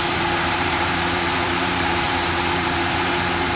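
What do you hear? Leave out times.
Diesel engine of a Caterpillar tracked excavator running steadily.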